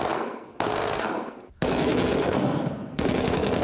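A 9mm Glock pistol converted to fully automatic with an auto switch, firing four short bursts of rapid automatic fire, each about a second long, with brief pauses between.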